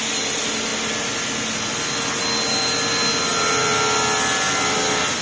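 Sliding table panel saw running steadily as its blade cuts through a wooden panel; the sound swells about three seconds in and eases back shortly before the end.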